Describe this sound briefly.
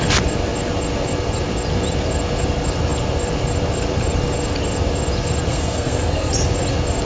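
Outdoor bush ambience from a waterhole camera microphone.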